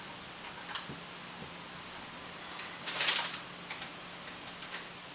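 Small plastic toy parts clicking as they are handled and fitted onto a Playmobil Ecto-1 body, with a few light clicks and a brief louder scrape just after two and a half seconds in.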